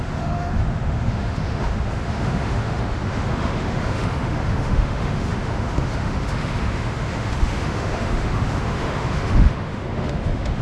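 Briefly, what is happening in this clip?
Wind buffeting the microphone over the wash of small waves against jetty rocks.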